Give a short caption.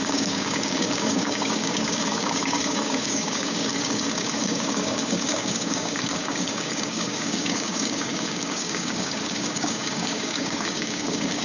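Water boiling in a pot with pacifiers in it, bubbling faintly and steadily.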